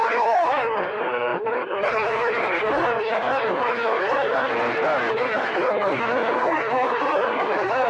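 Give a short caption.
CB radio receiver audio on channel 28: garbled, hard-to-make-out voices of distant stations coming through a hiss of static, with steady whistle tones over them.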